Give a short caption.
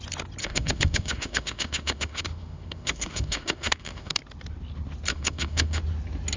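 Hand ratchet clicking in repeated runs of quick strokes with short pauses, cranking a makeshift press that draws a new front control arm bushing into its axle mount.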